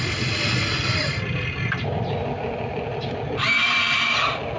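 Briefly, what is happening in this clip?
Remote-control toy excavator's small electric motors whining as it drives on its tracks and works its arm.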